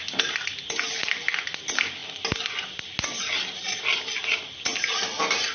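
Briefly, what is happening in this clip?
Peanuts frying in hot oil in a metal kadai, sizzling steadily, while a metal spatula scrapes and clinks against the pan as they are stirred.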